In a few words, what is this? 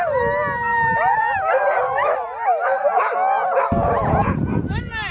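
dogs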